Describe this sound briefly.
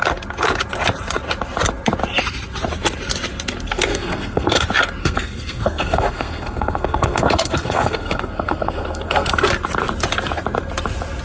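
Irregular plastic clicks, taps and handling rustle of a phone being fitted and adjusted in a car phone holder.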